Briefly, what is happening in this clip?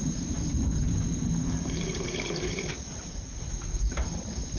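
Hands mixing rice flour with king coconut water in a clay pot: irregular soft scraping, wet squishing and light clicks, over a steady high chirring of crickets.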